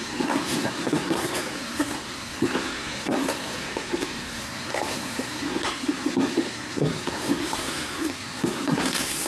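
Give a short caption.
Unboxing a cardboard box by hand: irregular clicks, knocks and scrapes of cardboard and plastic, with brief rustles of packing material as it is cut open and the lid and inner wrapping are lifted off.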